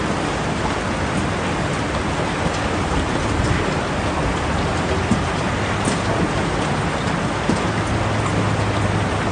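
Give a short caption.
Steady rain falling on a surface, an even hiss with scattered drop sounds.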